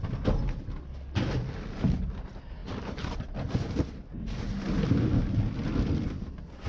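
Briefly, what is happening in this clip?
Plastic, bubble wrap, paper and cardboard rustling and crinkling as trash in a dumpster is rummaged through by hand, with irregular knocks and crunches throughout and a low rumble underneath.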